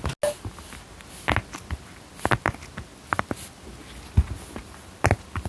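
Silicone push-pop fidget toy (pop-it) being pressed with the fingers: a scatter of short, soft pops as its bubbles are pushed through, irregular, never more than a few a second, the sharpest about one and a half seconds in.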